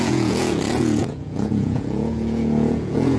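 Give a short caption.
Motorcycle engines revving, their pitch rising and falling again and again.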